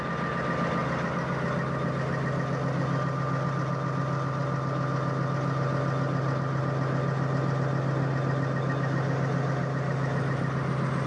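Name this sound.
truck engine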